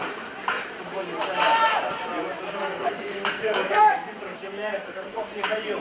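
Footballers' shouts and calls across an open pitch during live play, two louder calls among them, with a few sharp knocks of the ball being kicked.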